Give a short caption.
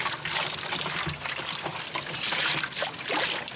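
Maple sap splashing and pouring as a plastic bucket is worked in a plastic sap barrel.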